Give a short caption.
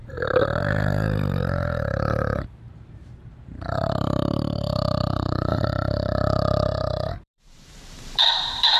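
A run of different animal calls cut one after another.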